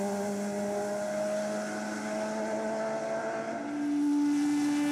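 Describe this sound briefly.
Peugeot 207 rally cars driven hard on a tarmac stage, one after another: the engine revs climb and drop again and again with the gear changes, with short sharp cuts in the engine note and tyre squeal through the corners.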